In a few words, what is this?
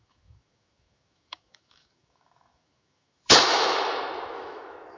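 shotgun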